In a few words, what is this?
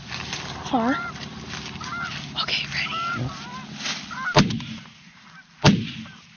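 goose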